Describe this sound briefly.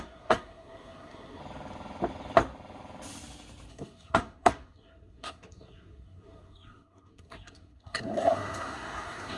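Homemade wood lathe being set up with a square wooden blank: sharp knocks, mostly in pairs, as the blank is tapped into place between the centres.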